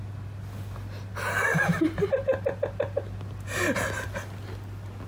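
A person laughing softly: a breathy burst, then a quick run of short 'ha' sounds, and another breathy laugh about four seconds in.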